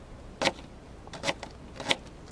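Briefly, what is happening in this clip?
A knife chopping through a Japanese leek onto a wooden cutting board, about ten separate, slow and uneven knocks of the blade on the board as the leek is minced.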